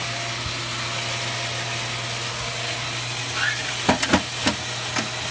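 Pool pump motor running with a steady low hum, with a few sharp clicks and knocks about four seconds in and one more shortly after.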